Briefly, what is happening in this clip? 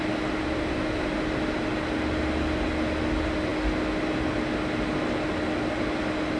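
Steady hum over an even hiss, the sound of a fan or similar small machine running without change.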